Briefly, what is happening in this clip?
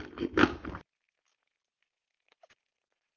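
Close-miked crunchy chewing of a crisp pan-fried dumpling.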